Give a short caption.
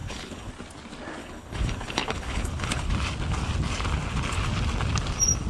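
Commencal Meta mountain bike ridden fast down a rough forest singletrack: a steady low rumble of tyres over dirt, roots and cobbles, with frequent rattling clicks and knocks from the bike.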